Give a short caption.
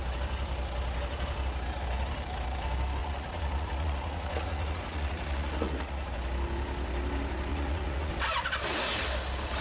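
Large Kawasaki motorcycle engine idling steadily through its exhaust.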